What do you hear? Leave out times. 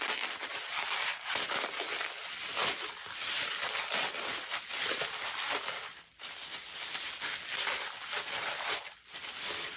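Tissue paper crinkling and tearing in irregular crackles as a wrapped gift is unwrapped by hand.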